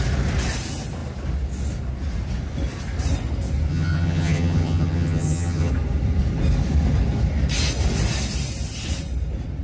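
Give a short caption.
A freight train of loaded container flatcars rolls past on a sharp curve, its wheels keeping up a steady heavy rumble on the rails. Several times the wheels break into short bursts of high-pitched squeal as they take the curve.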